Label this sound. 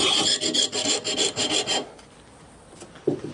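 file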